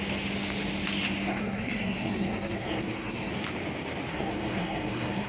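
A cricket trilling in a fast, even pulse, louder from about halfway through, over a steady low hum.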